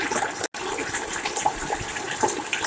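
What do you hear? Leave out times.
Steady rain falling, with many irregular sharp ticks.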